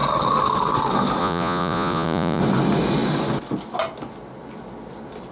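Canned Kirin Zeitaku Shibori chu-hi, a fizzy drink, poured from the can into a small glass. It glugs at first, then runs as a steady fizzing pour that stops about three and a half seconds in, followed by one short knock.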